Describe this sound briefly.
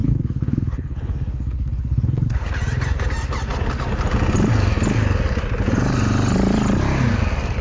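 Husaberg dirt bike engine running as the bike is ridden, its revs rising and falling on the throttle.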